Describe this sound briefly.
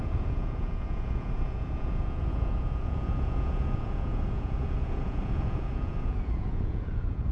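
Honda ST1100's V4 engine running under way at low speed, its pitch drifting gently up and down with the throttle, over heavy wind rush.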